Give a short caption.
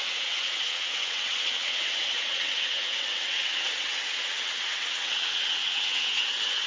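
Tractor-driven multicrop thresher running while threshing maize cobs: a steady hissing rush with hardly any low rumble.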